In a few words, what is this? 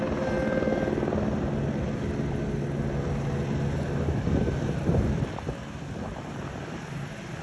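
engine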